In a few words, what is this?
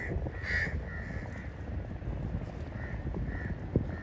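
crow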